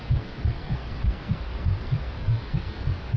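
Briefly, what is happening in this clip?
A woman's fast heartbeat picked up by a microphone: a quick, continuous run of low thumps over a steady hiss. It is racing while she is sick and feeling off after taking cough medicine.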